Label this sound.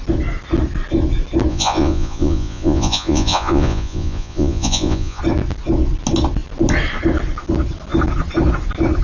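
computer mouse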